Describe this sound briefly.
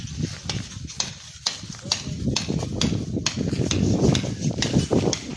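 Hand plastering of a concrete block wall: irregular knocks and clacks of trowels and floats working cement render, with occasional longer scrapes.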